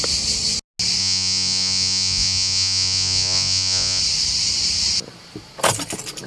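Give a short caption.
Steady high-pitched drone of insects, typical of a summer cicada chorus, with scattered clicks and knocks of handling.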